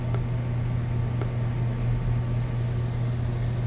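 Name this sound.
hum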